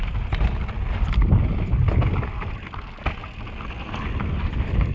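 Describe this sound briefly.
Mountain bike descending a dirt and gravel trail: knobby tyres rolling and crunching over loose ground, with wind rushing over the microphone and a steady low rumble.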